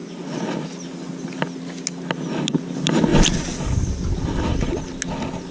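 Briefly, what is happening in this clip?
Electric trolling motor humming steadily, under light clicks and knocks of a spinning rod and reel being cast and cranked.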